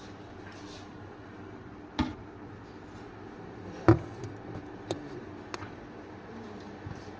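A steel bowl knocking against the freezer shelf and being pushed in, with the loudest knock about halfway through and a few lighter clicks around it, over a faint steady hum.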